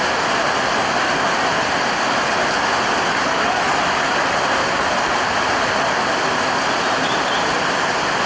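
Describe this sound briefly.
A steady, even rushing noise with no distinct events or changes.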